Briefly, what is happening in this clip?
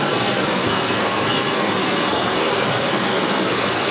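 Steady, unbroken industrial machinery noise, a continuous roar with a faint low hum and no distinct knocks or strikes.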